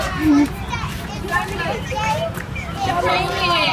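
Several children's high voices chattering and calling out at once, overlapping, with no single voice standing out.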